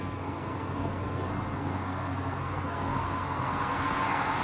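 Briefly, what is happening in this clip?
Car driving on a highway: steady engine and tyre road noise with a low hum, and four swelling rushes of noise as traffic goes by.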